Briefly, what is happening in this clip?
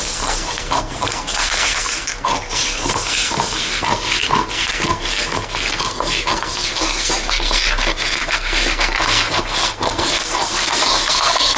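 Scissors cutting through pattern paper: a quiet, irregular run of snips and crackles, with the paper rustling as it is turned.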